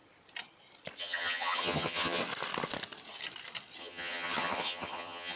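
Wet crunching, slapping and clicking on slushy ice as freshly caught fish are handled on it, starting about half a second in, with one sharper click near the end.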